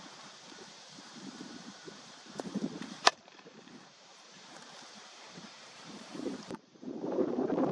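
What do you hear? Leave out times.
Wind buffeting the microphone.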